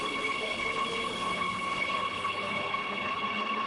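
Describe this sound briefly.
DB class 147 electric locomotive hauling double-deck coaches, pulling into an underground platform, with several steady high-pitched squealing tones over the rumble of the wheels as it slows.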